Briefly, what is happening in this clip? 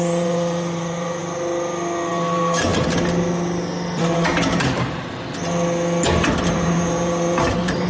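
Hydraulic metal-chip briquetting press running: a steady hum from its pump and motor.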